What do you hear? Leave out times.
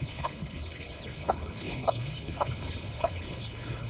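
Chicks peeping in a quick series of thin, falling peeps, with a few short clucks from the mother hen.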